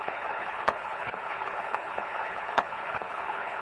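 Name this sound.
record crackle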